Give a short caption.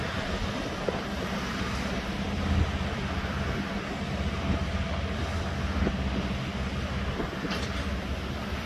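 KiwiRail DL class diesel-electric locomotive working under load as it pulls a container train away, with a steady low engine drone mixed with the rumble of container wagons rolling past.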